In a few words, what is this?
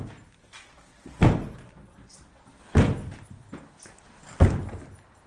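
impact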